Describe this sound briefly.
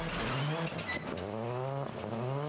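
Peugeot 208 rallycross car's engine, heard from inside the cockpit, being driven hard. The revs climb and drop over and over through gear changes and lifts, with quick blips on the downshifts.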